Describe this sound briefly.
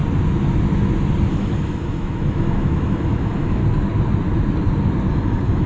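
Steady low rumble of airflow inside a parked Boeing 737 MAX cabin, its air conditioning running with the cabin lights and seat-back screens powered.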